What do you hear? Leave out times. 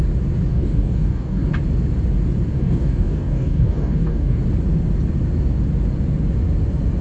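Steady cabin rumble inside an Airbus A319-100: engine and airflow noise, with a faint steady tone over it.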